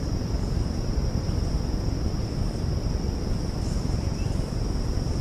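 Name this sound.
insects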